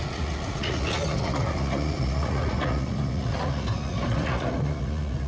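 Heavy diesel engine running steadily, joined from about a second in by a series of sharp clunks and scrapes.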